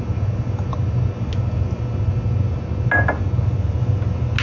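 A measuring spoon clinks twice against a glass measuring cup about three seconds in, with a brief ring, among smaller clicks of bottles and utensils; a sharp click comes near the end. A steady low hum runs underneath.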